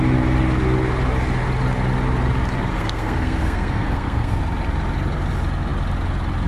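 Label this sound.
truck engine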